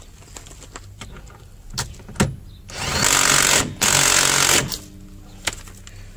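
Cordless impact wrench run in two bursts of about a second each, driving the lower bolt of a coilover shock absorber into the rear hub carrier. A few sharp clicks and knocks from handling the tool come before and after.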